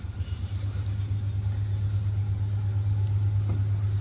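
A steady low rumble of a motor vehicle nearby, growing slightly louder over the few seconds.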